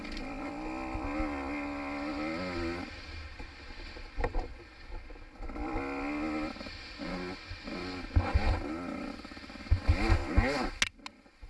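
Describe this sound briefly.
Two-stroke enduro dirt bike engine revving up and backing off again and again as it is ridden over rough trail.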